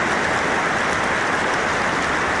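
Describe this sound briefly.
Running water splashing steadily, an even rushing patter.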